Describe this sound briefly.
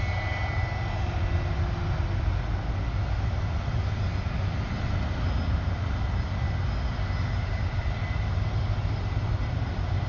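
Business-jet turbofan engines running at taxi power: a steady engine rush with a strong low rumble and a faint high whine that comes and goes.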